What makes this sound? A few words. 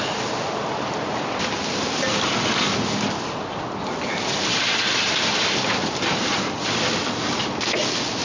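hay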